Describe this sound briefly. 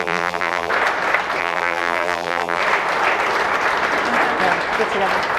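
Audience applauding steadily and at length, with a few voices heard under the clapping.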